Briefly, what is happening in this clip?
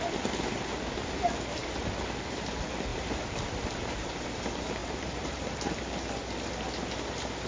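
Steady rain falling on a wet concrete path and leafy plants.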